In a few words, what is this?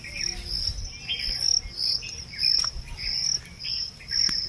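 cricket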